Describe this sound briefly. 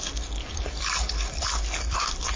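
Close-miked biting and chewing of crispy fried chicken: the fried crust crunching and crackling with many sharp snaps as it is bitten and chewed.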